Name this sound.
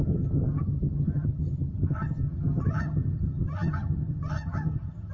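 goose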